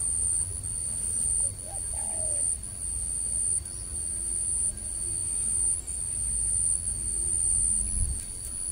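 Outdoor ambience of insects trilling high and steadily, breaking off briefly about once a second, over a low wind rumble, with a faint bird call about one and a half seconds in.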